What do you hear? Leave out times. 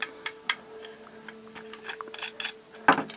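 Light clicks and taps of a table saw's aluminium rip fence and its wing-knob bolts being handled.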